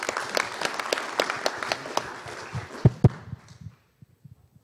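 Audience applauding, a dense patter of claps that dies away about four seconds in. Two low thumps sound just after three seconds.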